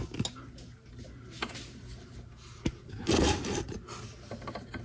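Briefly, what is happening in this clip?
A Phillips screwdriver turning out a light switch's metal mounting screw: faint, scattered small clicks and scrapes of metal on metal.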